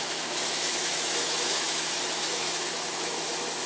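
Beef burger patties sizzling in a cast iron pan: a steady, even hiss.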